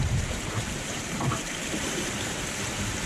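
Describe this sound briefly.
Water rushing and sloshing along an RM 890+ sailboat's hull, heard from inside the cabin under way.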